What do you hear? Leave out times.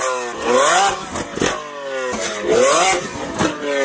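Lamborghini Aventador LP700-4's V12 idling quietly.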